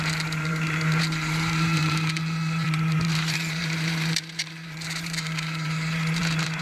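HobbyKing Swamp Dawg RC airboat's electric motor and propeller running, a steady hum with a noisy rush over it that dips briefly about four and a half seconds in before picking up again.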